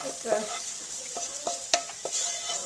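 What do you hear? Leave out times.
Leeks, red onion, garlic and roasted squash sizzling in butter in a pot while a utensil stirs them, clicking and scraping against the pot again and again.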